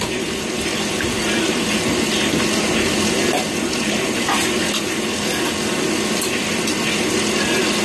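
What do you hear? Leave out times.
Spoons and forks clinking now and then against plates and a mug, a dozen or so short sharp clicks over a steady background hiss.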